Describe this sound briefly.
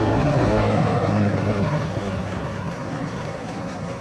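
Road traffic: cars passing one after another, each swelling up and fading away over a steady low engine hum.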